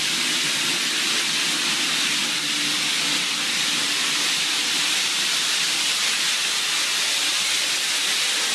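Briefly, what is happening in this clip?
Spray booth of an automatic spray painting line running: a loud, steady hiss of air, with a faint low hum underneath.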